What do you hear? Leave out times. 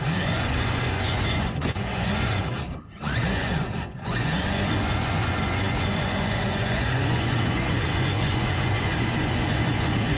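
Electric motor and gear drivetrain of a Gen8 RC rock crawler, heard from a camera mounted on the truck as it drives over grass: a steady whine and grinding whose pitch shifts with the throttle.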